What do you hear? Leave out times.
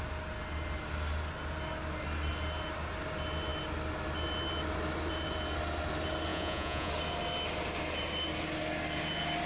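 Bomag BW211D-40 single-drum road roller's diesel engine running steadily while it compacts loose soil, with a deep, even low rumble.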